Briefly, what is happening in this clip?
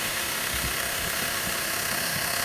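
Mamod SR1 live-steam model steam roller's single oscillating-cylinder engine running fast and steady, performing well.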